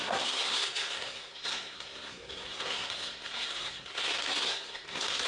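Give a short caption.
Gift wrapping paper, including a silver foil-like sheet, being torn open and crumpled by hand: a continuous crinkling and rustling with frequent sharper rips.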